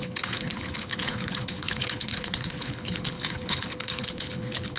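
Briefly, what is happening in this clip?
Continuous typing on an Acer PC keyboard: a dense, uneven stream of key clicks, with a faint steady hum underneath.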